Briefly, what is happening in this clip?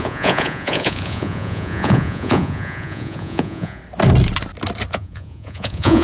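Handling clicks and knocks as a person gets into a car.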